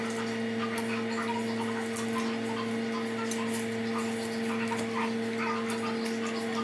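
A steady hum, one low tone with a second tone above it, with faint small clicks and taps scattered through it.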